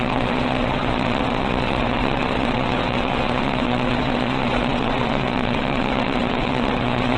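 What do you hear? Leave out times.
Single-engine propeller aircraft's engine and propeller running steadily at cruise, heard loud from inside the cockpit.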